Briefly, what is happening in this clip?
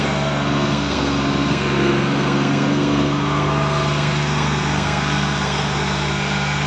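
A tractor's diesel engine running steadily as the tractor drives along the road pulling a trolley, heard close up from the driver's seat. The engine note shifts slightly in pitch a few times.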